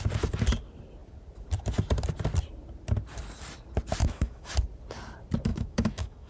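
Computer keyboard being typed on: quick runs of key clicks with short pauses between them as a terminal command is entered.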